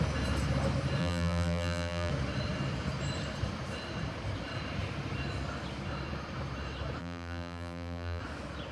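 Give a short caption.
Metrolink commuter train going by.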